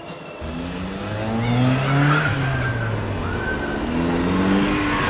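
Small engines of amusement-park go-karts revving up and down as the karts drive, with several engines at different pitches and a short tyre squeal about two seconds in.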